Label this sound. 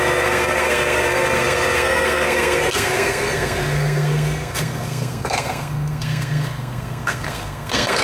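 machine motor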